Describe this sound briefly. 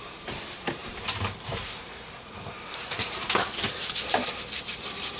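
A few separate clicks and knocks from handling spice containers.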